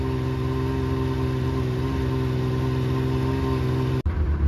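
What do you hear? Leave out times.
2005 Yamaha Vector snowmobile's four-stroke engine idling steadily, with no clutch rattle or clanking now that the factory repair kit (new buttons and O-rings) is in the primary clutch.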